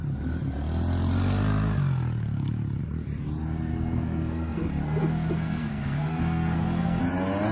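Older snowmobile's two-stroke engine revving up and down, about three rises and falls in pitch, while it is driven across dirt and grass.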